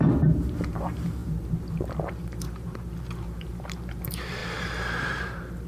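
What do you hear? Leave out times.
Coffee being drunk close to the microphone.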